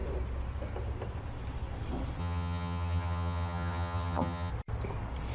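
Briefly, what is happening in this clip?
A socket wrench and metal door hardware being worked inside a 1995–2002 Toyota Corolla's rear door while the outside handle is unbolted: irregular clicks, knocks and scrapes of metal, coming in a few short spells.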